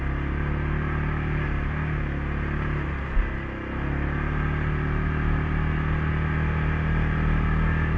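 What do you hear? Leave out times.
CFMOTO CForce 500S ATV's single-cylinder engine running while riding.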